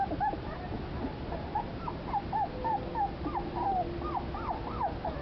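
A litter of young American Pit Bull Terrier puppies squeaking and whimpering in a quick run of short, high, falling cries, which come thickest from about one and a half seconds in.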